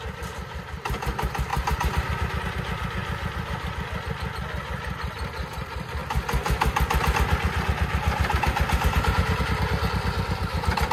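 Single-cylinder diesel engine of a loaded công nông farm truck chugging steadily under load as it crawls over soft dirt. It gets louder about a second in and again around six seconds in.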